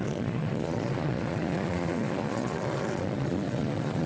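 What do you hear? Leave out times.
Several small racing motorcycles running hard past, their engines revving up and down in overlapping waves as they accelerate out of a corner.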